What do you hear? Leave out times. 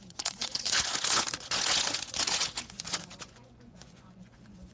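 A foil hockey card pack being torn open and its wrapper crinkled.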